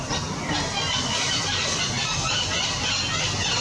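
Short, high-pitched animal squeals or chirps repeated about three times a second, starting under a second in.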